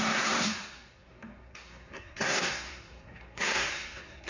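Cordless impact driver running down flanged hex nuts on a plastic pump's liquid chamber, in four short bursts: a longer one at the start and three brief ones later.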